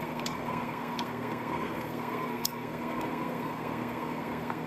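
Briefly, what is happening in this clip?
Steady, even machine hum, with a few light metallic clicks as the starter gear is handled and turned against the crankshaft splines.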